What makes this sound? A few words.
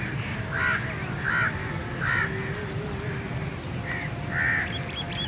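crow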